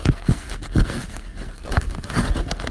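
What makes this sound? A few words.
rustling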